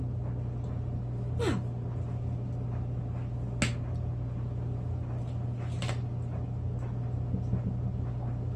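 A few light taps and clicks from dishes and icing-coated graham crackers being handled at a table, the sharpest about three and a half seconds in, over a steady low hum.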